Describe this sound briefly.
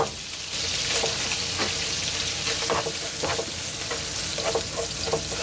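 Canned mackerel and garlic sizzling in oil in a nonstick frying pan, a steady hiss. Tongs clack and scrape against the pan again and again as the food is turned, mostly in the first two-thirds.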